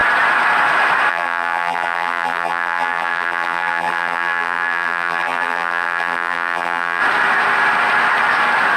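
Model train running: a steady rolling noise of a long string of empty model coal hoppers' wheels on the track, with a faint steady high whine underneath.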